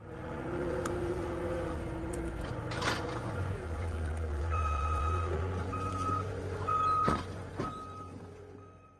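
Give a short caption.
CAT 226D3 skid steer's diesel engine running under load as its grapple works logs and brush.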